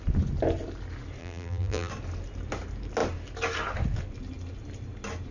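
A steel slotted ladle stirring thick curry gravy in a pan, with scattered clinks and scrapes of metal against the pan over a low steady hum.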